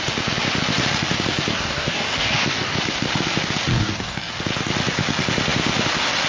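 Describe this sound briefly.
Fireworks crackling densely, a rapid continuous patter of small bangs.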